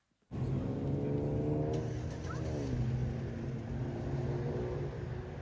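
Road traffic: a motor vehicle's engine passing close by, starting abruptly about half a second in, its steady note dropping in pitch about halfway through.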